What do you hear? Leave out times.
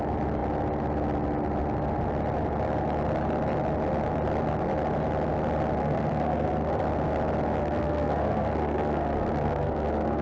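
Paramotor's two-stroke engine and propeller running steadily in flight, loud and close.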